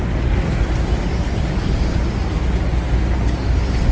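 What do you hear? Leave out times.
City street ambience: a steady low rumble of road traffic from cars moving and idling in the street.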